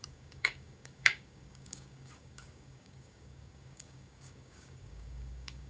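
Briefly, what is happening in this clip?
Scattered sharp clicks and taps of plastic lip crayon and lipstick cases being opened and handled, about a dozen in all.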